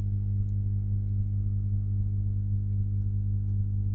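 Steady low electrical hum with a stack of even overtones, unchanging throughout.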